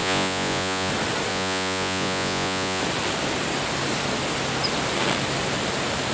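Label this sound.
hiss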